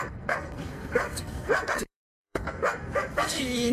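A dog barking and yipping in short rising calls, with the sound cutting out completely for a moment a little past halfway.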